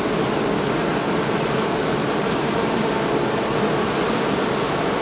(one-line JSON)
{"title": "Botanischer Garten Oldenburg - bee hive", "date": "2018-05-26 12:55:00", "description": "Botanischer Garten Oldenburg, bee hives, hum of hundreds of bees\n(Sony PCM D50)", "latitude": "53.15", "longitude": "8.20", "altitude": "7", "timezone": "Europe/Berlin"}